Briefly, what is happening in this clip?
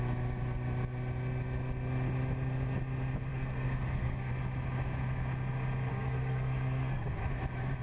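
Motorcycle engine running at a steady cruise, its note drifting slowly up and down in pitch with the throttle through the bends, over a continuous rush of wind and road noise.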